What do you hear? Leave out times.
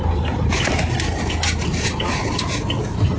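Car cabin noise while riding: a low, steady rumble of the moving car.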